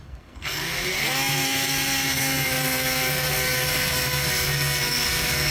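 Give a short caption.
Cordless drill boring a pilot hole into the top of a van's rear door frame.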